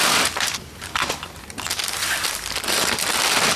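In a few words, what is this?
plastic packaging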